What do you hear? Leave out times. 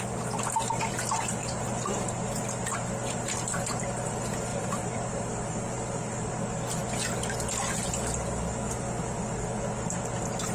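Kitchen tap running into a stainless steel bowl of water while lion's mane mushrooms are rinsed by hand.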